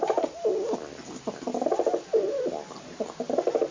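Young male domestic pigeon cooing three times, each coo a rapid rolling flutter that ends in a falling note.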